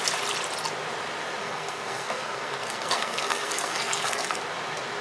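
Hot water poured in a steady stream from a pot into a pan of roasted semolina, splashing into the mixture. A few light clicks come through the pour around the middle and near the end.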